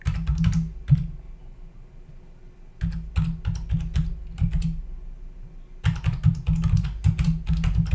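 Typing on a computer keyboard, keystrokes clicking in three bursts with short pauses between them, the last burst the longest.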